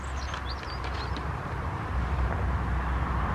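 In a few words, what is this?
birds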